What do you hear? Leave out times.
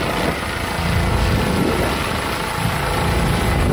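An air ambulance helicopter flying low overhead: its rotor beats steadily over a steady high turbine whine.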